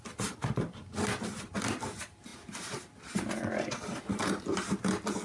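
Fingers picking and scratching at heavy packing tape on a cardboard shipping box: a string of short, irregular scrapes and taps.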